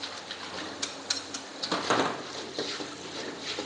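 Kitchen pans and metal utensils clinking and knocking at an irregular pace.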